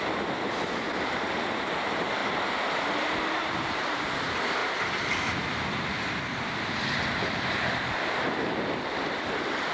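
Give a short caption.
Wind buffeting the microphone over rough surf breaking along the shore, a steady rushing noise.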